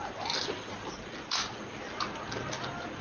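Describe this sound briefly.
Pani puri (fuchka) being eaten: a few short crunches and squishes as the crisp fried shells, filled with spiced water, are cracked and bitten.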